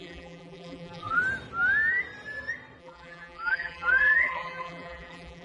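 Alexandrine parakeet whistling: a run of about eight short, rising whistle notes, some ending in a quick upward hook, from about a second in until about four and a half seconds in.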